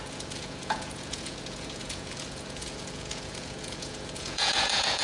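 Meat sizzling steadily in a hot pan. Near the end a metal utensil starts knocking quickly against the pan, about seven sharp ringing knocks a second, louder than the sizzle.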